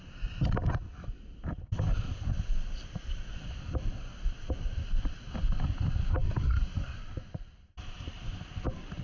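Rushing water of a small waterfall and stream, with wind buffeting the camera microphone and many sharp knocks from the GoPro being handled and bumped along the rocks. The sound drops out briefly twice where the footage cuts.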